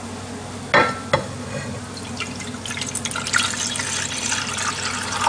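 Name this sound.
water pouring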